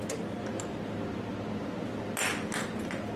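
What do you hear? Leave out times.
Sharp metallic clinks of metal parts or tools knocking together, each with a short ring.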